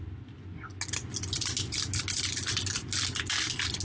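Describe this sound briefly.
A trading-card pack's foil wrapper being torn open and crinkled.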